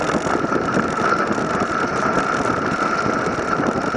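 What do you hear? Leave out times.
Ride noise from an electric mountain bike ploughing through snow on plus-size tyres: the bike rattles and knocks over the trail under wind on the microphone.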